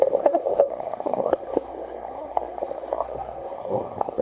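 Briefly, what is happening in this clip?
Wild stream ambience.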